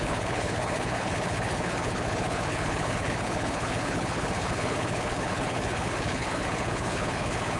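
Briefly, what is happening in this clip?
Sawmill saw and its engine running loudly and steadily as a mahogany log is fed into it by hand, an even mechanical drone with no breaks.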